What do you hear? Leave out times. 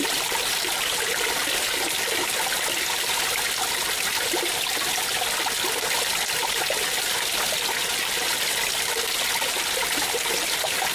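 Small forest creek splashing steadily over a low cascade, with scattered small plops of water through the steady rush.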